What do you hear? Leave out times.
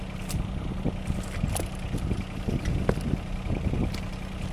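A vehicle engine running steadily at low speed as it creeps forward, with a steady low hum and scattered sharp clicks and knocks.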